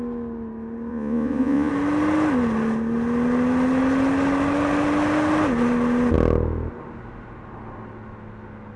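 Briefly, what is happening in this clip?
BMW M2's turbocharged 3.0-litre straight-six pulling through the gears under throttle. The engine note climbs steadily and drops sharply at each upshift, with sharp snaps at several of the shifts.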